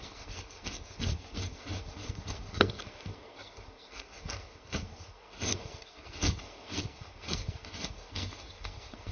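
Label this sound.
round knife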